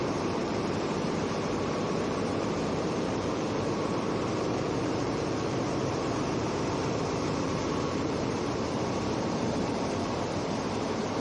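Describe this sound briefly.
Ship's engine room din: the large diesel engines and surrounding machinery running, a loud, unchanging drone.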